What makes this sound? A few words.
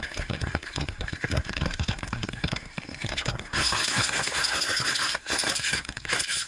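airsoft gun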